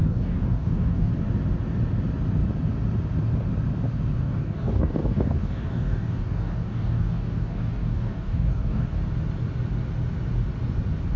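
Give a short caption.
Road noise heard inside a moving car's cabin: a steady low rumble of engine and tyres.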